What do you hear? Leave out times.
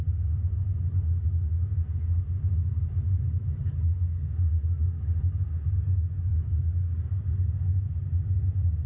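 A loud, deep, steady bass rumble from an ambient soundtrack played through a themed viewing platform's speakers. The bass is strong enough to make the floor vibrate.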